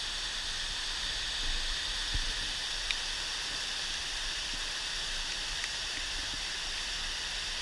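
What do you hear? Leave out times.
Rocky brook rushing down small cascades and chutes over sandstone ledges: a steady hiss of white water.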